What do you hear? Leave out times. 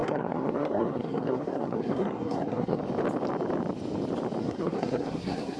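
Wind buffeting the microphone in a continuous rush, with indistinct voices mixed in.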